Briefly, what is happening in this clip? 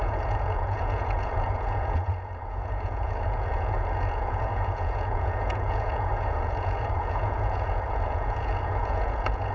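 Steady wind rush and road rumble on a handlebar-mounted GoPro Hero 4 as the bicycle rolls along the road, with a few small clicks and rattles from the bike and mount.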